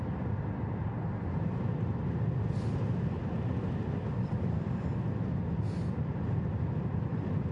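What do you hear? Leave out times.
Steady road and engine noise heard from inside a moving car's cabin, a low tyre rumble that holds even throughout, with a few faint ticks.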